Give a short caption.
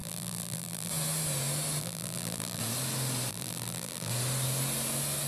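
International 666 pulling tractor's engine at full power, loud, under heavy load while dragging a weight-transfer sled.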